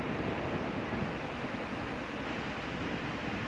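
Steady wash of ocean surf breaking and running up a beach.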